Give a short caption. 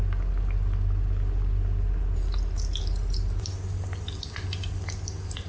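Dough discs frying in hot oil in a wok.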